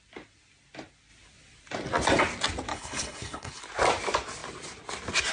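A hardcover picture book being handled and its pages turned: a run of paper rustles and soft knocks, starting about one and a half seconds in after a near-silent pause.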